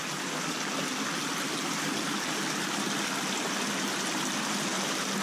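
Creek water rushing and splashing over a low concrete ledge in a culvert, a steady sound that grows a little louder toward the end.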